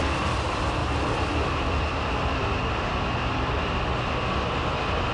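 410 cubic-inch sprint car V8 engine running flat out under racing load on a dirt oval, a steady dense roar with no clear rise or fall in pitch.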